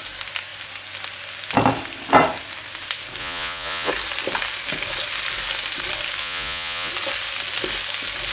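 Vegetables sizzling in a hot wok as they are stir-fried, the spatula scraping and tossing them, busier and louder from about three and a half seconds in. Two sharp knocks come about one and a half seconds in.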